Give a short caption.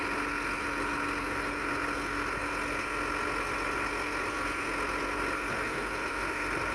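Heavy earthmoving machinery's diesel engine running steadily, with a constant high whine over the engine noise.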